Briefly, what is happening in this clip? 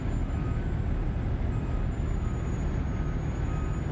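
Parked fire apparatus engines running at idle.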